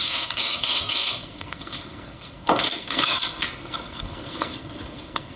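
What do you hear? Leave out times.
A small brush scrubbing and scraping the corroded battery contacts inside a plastic toy car's battery compartment, with vinegar used to clean off the alkaline battery corrosion.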